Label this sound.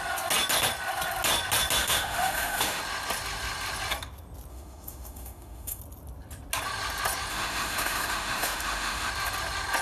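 winch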